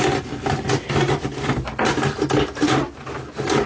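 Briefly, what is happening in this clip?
Irregular clicks, taps and knocks of hands working at the metal lid and sides of a Sony TC-S1 cassette deck's case to get it off.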